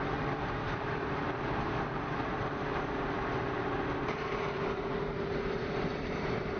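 Car cruising at highway speed, heard from inside the cabin: steady road and wind noise under a constant engine drone. A lower hum drops out about four seconds in.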